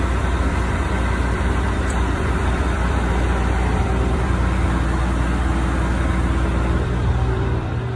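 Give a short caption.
The power-folding grain tank covers of a John Deere T660 Hillmaster combine opening: a loud, steady machine hum with a constant low drone.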